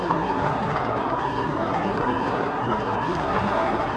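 Steady vehicle driving noise: an even hum of engine and road noise, with no changes or impacts.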